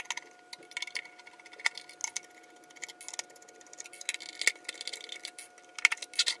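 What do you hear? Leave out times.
Hand screwdriver working the small metal screws of a graphics card, with the clicking and ticking of the driver, screws and card parts.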